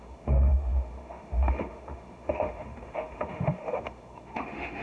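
Handling noise while eating: a paper napkin rustling and crumpling, with two heavy dull thumps in the first two seconds, then scattered lighter rustles and clicks.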